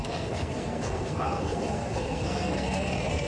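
Footsteps walking on a concrete road, with a drawn-out animal call that starts a little before the middle and lasts about two seconds.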